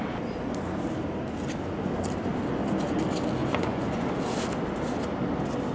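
Sheet of paper rustling as a folded letter is unfolded and handled: a few short, crisp crackles over steady background noise.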